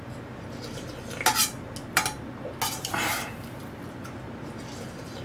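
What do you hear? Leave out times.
A metal utensil clinking and scraping against a thin aluminium ramen pot as noodles are scooped out and eaten. It comes in several short bursts.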